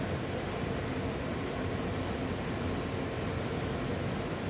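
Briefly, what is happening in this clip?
Running noise inside a JR 211-series electric multiple unit car as it draws into a station: a steady rumble of wheels and running gear with a faint steady hum.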